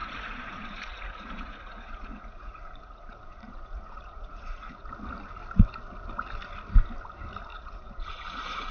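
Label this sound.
kayak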